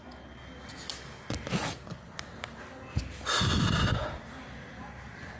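A few light clicks, then a short, sharp breath out close to the microphone, about three and a half seconds in.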